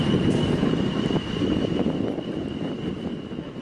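A steady low rumble with a thin, steady high whine above it, dying away toward the end.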